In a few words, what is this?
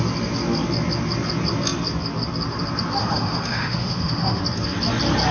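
insect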